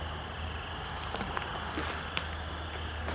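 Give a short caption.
Footsteps through dry brush and undergrowth.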